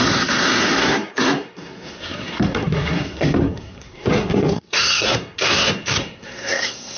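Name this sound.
power drill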